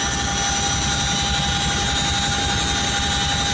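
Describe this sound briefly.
CH-47 Chinook helicopter in flight, heard from inside the cabin at the open rear ramp: its twin turboshaft engines and tandem rotors give a steady whine of several high tones over a dense low rumble of rotor and wind.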